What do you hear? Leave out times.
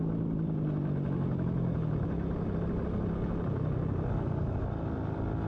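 Small dirt bike engine running while riding.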